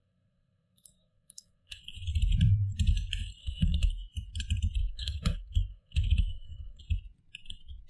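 Computer keyboard typing: a fast, uneven run of key clicks that starts with a few taps about half a second in and turns continuous from about one and a half seconds in.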